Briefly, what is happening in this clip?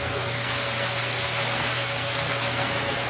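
A hose-type pet grooming dryer blowing steadily, a loud rush of air over a constant motor hum and whine, as it dries a dog's curly coat.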